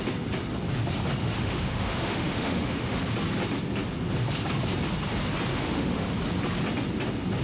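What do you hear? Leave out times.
Passenger coaches of a departing Vietnam Railways train rolling past close by, a steady heavy rumble with repeated knocks of the wheels over the rail joints.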